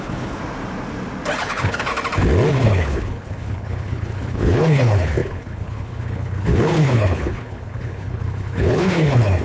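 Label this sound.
motorcycle engine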